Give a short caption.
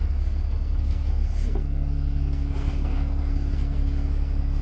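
Optare MetroCity single-deck bus's diesel engine running with a steady low drone.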